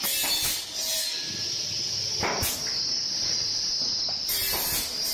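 Wood pallet foot pier nailing machine running: a steady high hiss with three bursts of sharp knocks about two seconds apart as it nails multilayer board blocks together.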